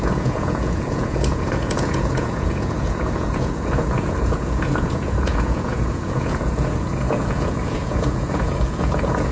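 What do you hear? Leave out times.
Water boiling steadily in a steamer pot: a continuous bubbling hiss with scattered small pops.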